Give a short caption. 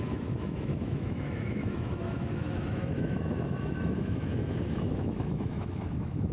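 Renfe Civia series 464 electric commuter train running alongside the platform: a steady rumble of the cars rolling past.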